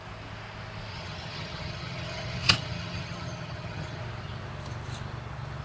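Steady low mechanical hum, with a sharp click about two and a half seconds in.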